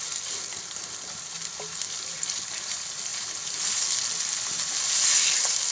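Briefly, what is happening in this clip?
Minced meat with ginger-garlic paste sizzling as it fries in hot oil in a karahi, its own water already cooked off.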